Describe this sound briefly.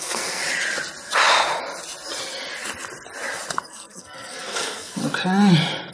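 Cloth rustling and handling noises as a trouser leg is opened to expose an injured lower leg: several soft, scratchy bursts.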